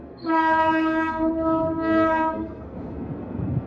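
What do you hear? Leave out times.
Diesel switcher locomotive's air horn: a short toot.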